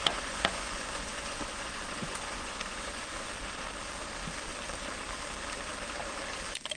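A steady mechanical rumble and hiss that cuts off near the end, with a couple of light knife taps on a wooden cutting board about a second in.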